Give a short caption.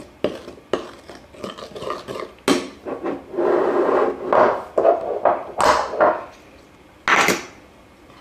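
Dishes and cutlery being handled: sharp clinks and knocks.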